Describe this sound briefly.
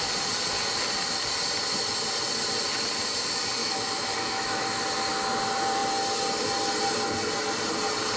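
Insulation blowing machine running steadily, its blower and hopper agitator beating down loose-fill fibreglass insulation and pushing it out through the hose with a constant whir and rush of air.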